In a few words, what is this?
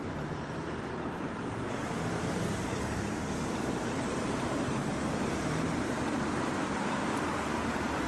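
traffic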